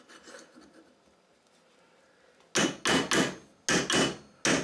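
Sharp metal-on-metal knocks, about six in quick succession starting a little past halfway, from a tapered bushing being handled and set on a steel pulley arbor shaft; each knock rings briefly.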